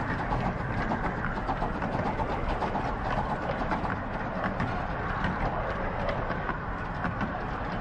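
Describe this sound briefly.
15-inch-gauge miniature steam train running along the track, heard from on board just behind the locomotive: a steady rumble of wheels on rail with a fast, irregular clatter of clicks.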